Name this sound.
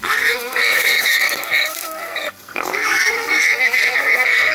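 wild boar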